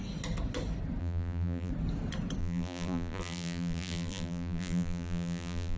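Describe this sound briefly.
Scattered small metal clicks and scrapes as a hex key works the screws of a laser welding machine's xenon lamp housing and small parts are handled, over a steady low hum.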